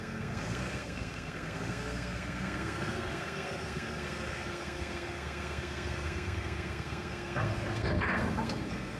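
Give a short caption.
A John Deere 304J compact wheel loader's diesel engine running, its note rising and falling as the machine works and drives. A sudden loud burst of noise.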